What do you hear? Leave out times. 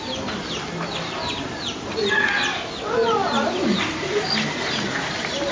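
Chickens clucking.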